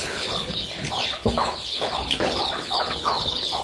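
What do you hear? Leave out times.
Eating by hand: fingers mixing and scooping rice khichdi on steel plates, with chewing and mouth noises as short clicks throughout. Animal calls sound in the background.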